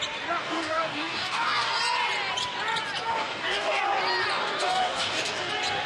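A basketball being dribbled on a hardwood court, with short sneaker squeaks and arena crowd noise.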